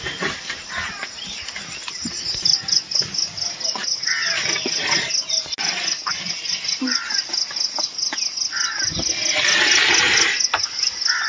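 Insects trilling in a high, fast, even pulse that sets in about two and a half seconds in, over scattered scuffs and knocks of movement, with a louder rustle for about a second near the end.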